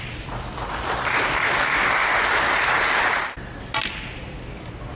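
Audience applauding in an arena, swelling for about three seconds and then cut off suddenly. About four seconds in comes a single sharp click of a snooker shot, the cue ball being struck.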